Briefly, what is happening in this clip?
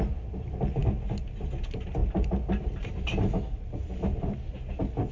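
Moving train running: a steady low rumble with rapid, irregular clattering and rattling of the carriage and wheels.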